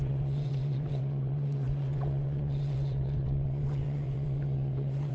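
A boat motor running steadily: a constant low hum that does not change in pitch or level.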